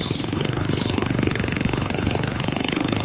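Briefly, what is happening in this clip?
Small motorcycle engine running as the bike is ridden.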